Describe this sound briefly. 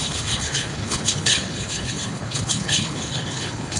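Steady low rumble of street traffic mixed with the scrape of a metal stirrer through hot sand and corn kernels in an iron roasting pan.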